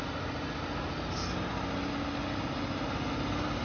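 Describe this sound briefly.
Farm tractor engines at a tractor pull, running hard under load while pulling a weight sled, with a steady engine drone and clouds of black diesel smoke.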